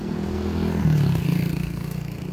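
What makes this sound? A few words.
vehicle engine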